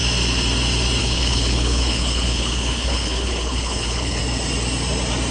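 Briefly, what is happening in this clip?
CNC oscillating-knife cutting machine working through a sheet of leather: a steady low machine hum under a higher whine that rises and falls smoothly in pitch as the cutting head moves.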